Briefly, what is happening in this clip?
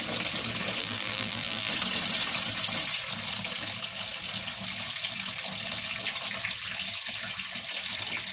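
Kitchen tap running, its stream splashing into a plastic basin of water in a stainless-steel sink as the basin fills. The water sound is steady.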